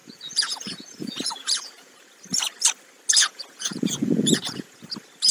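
White stork nestlings cheeping with short, high chirps while the adult feeds them at the nest, with a brief low rustle about four seconds in.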